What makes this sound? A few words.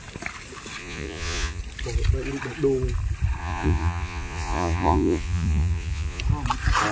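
speech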